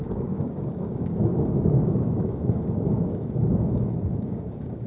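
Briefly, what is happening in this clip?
Thunder after a lightning flash.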